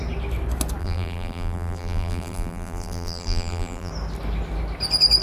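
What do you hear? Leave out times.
Small birds chirping in the background.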